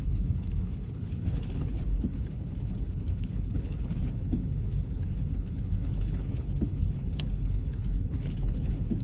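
Inside a moving car's cabin: a steady low rumble of engine and tyres on a wet road, with rain pattering on the windshield and a few faint ticks of drops.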